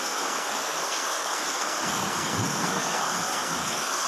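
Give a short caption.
Steady rain pouring down, an even hiss.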